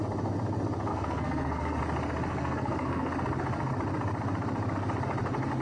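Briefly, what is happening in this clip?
Helicopter in flight: a steady low engine and rotor drone.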